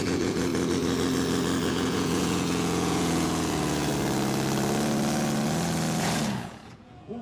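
Competition pulling tractor's diesel engine running flat out under load while it drags the weight-transfer sled, a loud steady drone. About six seconds in it cuts off abruptly as the pull ends.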